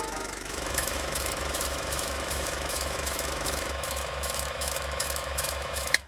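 Film projector running: a steady mechanical clatter about four times a second over a whirring hum, starting about a second in and stopping with a click near the end.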